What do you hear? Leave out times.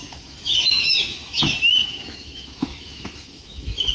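Birds chirping throughout in short, repeated falling notes, with scattered sharp knocks and rustles as fallen kokum fruits are picked from the leaf litter and dropped into a plastic tub.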